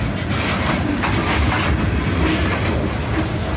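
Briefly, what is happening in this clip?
Loaded-rail freight train of covered hopper cars rolling past at close range: a steady rumble of steel wheels on rail, broken by frequent irregular clicks and clanks as the wheel trucks pass.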